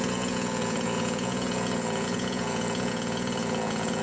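Two-stroke chainsaw engine running steadily at an even speed, after a carburettor fault that had kept it from taking load was fixed.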